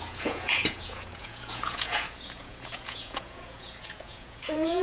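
Spoons and forks clinking lightly on plates at a meal, a few separate clicks. Near the end a long, steady, pitched call begins.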